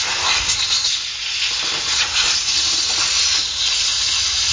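Compressed-air blow gun blasting through a small pipe fitting: a loud, steady rushing hiss that flutters slightly as the nozzle moves, clearing leftover Teflon tape out of the fitting.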